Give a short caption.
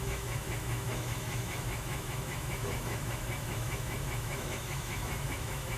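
Steady low hum with an even background hiss.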